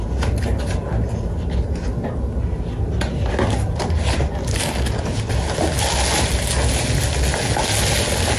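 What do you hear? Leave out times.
Plastic packaging and bubble wrap crinkling and rustling as small round under-cabinet lights are unwrapped by hand, with scattered sharper crackles and clicks throughout.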